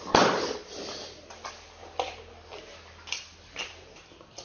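Eating by hand from steel plates: scattered short smacks and light clicks of chewing and of fingers working rice and food against the plates, with a louder sound just after the start.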